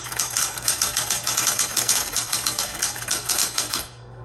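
Smith Corona Coronet Automatic 12 electric typewriter being typed on fast: a quick run of sharp keystroke clacks, several a second, over the steady hum of its running motor. The typing stops about four seconds in.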